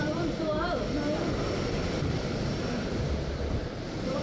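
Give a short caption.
Several people talking in a language the recogniser could not write down, over a steady low background hum.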